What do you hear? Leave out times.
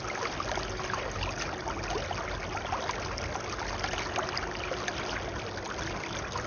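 Steady rush of running river water, with small splashes and trickles in it.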